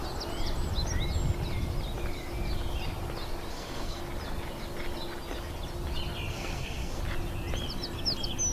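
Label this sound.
dog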